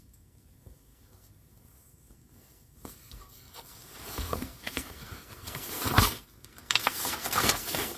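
Glossy magazine paper rustling as the cover is lifted and the pages are turned open, starting faint and growing louder about halfway through, with the loudest crinkle about two thirds of the way in.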